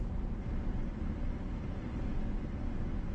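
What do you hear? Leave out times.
Steady low rumble of a Chevrolet Silverado pickup driving along a gravel road, heard from inside the cab: engine and tyre noise with no sudden events.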